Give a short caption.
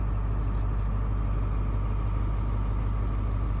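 CrossCountry HST Class 43 power car's MTU diesel engine idling steadily: a constant deep drone with an even hum above it.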